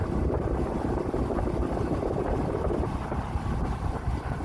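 A vehicle's engine running on the move, with low rumbling road and wind noise.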